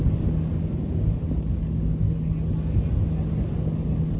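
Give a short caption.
Wind buffeting the microphone, with a steady low drone from a small motorboat's engine running past.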